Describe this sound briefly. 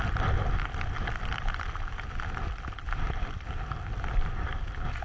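Wind rushing over an action camera's microphone, with the hiss of riding through deep powder snow.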